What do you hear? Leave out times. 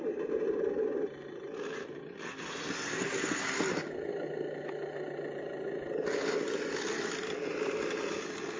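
Kyosho Blizzard RC snowcat's electric drive running, with a steady whine from its motors and gearboxes as the tracks churn through snow.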